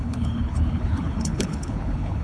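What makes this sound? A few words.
electrical connector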